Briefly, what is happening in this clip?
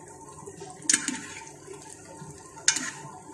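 Kitchen utensils clinking and knocking against a metal pan and plate in short, irregular strikes as cooked spaghetti noodles are tossed, over a faint steady hum.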